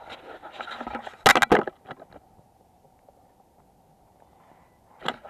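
Handling noise: rustling and scraping as things are moved about, with a quick cluster of loud sharp knocks about a second in and a single knock near the end.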